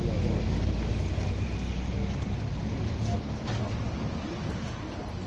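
Low, steady rumble of a car engine idling, with faint voices in the background.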